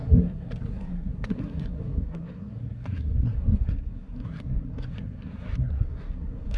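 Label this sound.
wind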